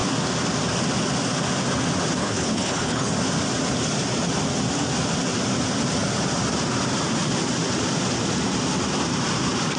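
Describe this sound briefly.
Small waterfall in a rocky stream, its white water rushing steadily.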